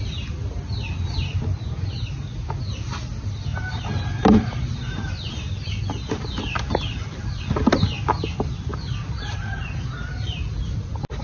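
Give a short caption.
Outdoor ambience of small birds chirping in quick repeated series, broken by a few sharp knocks.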